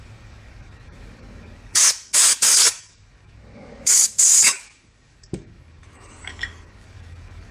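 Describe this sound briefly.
Compressed-air blow gun blasting short hisses of air through a small-engine carburetor to clear its jet and fuel passages.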